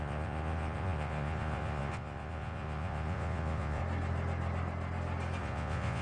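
1930s-style circular sawmill running: a steady low drone from its drive and the big spinning saw blade as a log is fed toward the blade. A single sharp click about one and a half seconds in.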